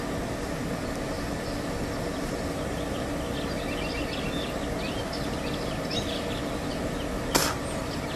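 Steady mechanical hum of factory machinery across the river, with several constant low tones, and birds chirping over it. A single sharp click comes about seven and a half seconds in.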